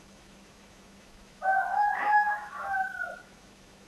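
A single faint animal call with a steady pitch, lasting nearly two seconds, starting about one and a half seconds in, over quiet room tone.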